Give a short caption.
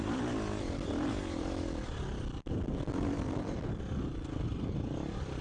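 Dirt bike engine running under the rider, revving up and down repeatedly as the throttle is opened and closed.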